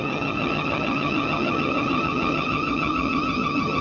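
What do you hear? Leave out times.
Thameslink Class 700 electric multiple unit pulling into the platform and slowing, with a steady rumble of wheels on rail.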